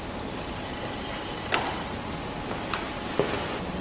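Low steady hiss of room tone with three faint clicks, the first a little under two seconds in and two more close together near the end.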